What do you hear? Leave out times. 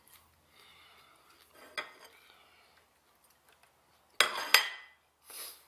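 Chewing and biting into raw habanero peppers.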